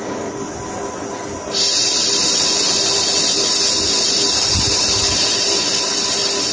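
A man breathing out slowly through pursed lips in a yoga breathing exercise. It makes a steady, high hiss that starts suddenly about one and a half seconds in and carries on, slowly fading.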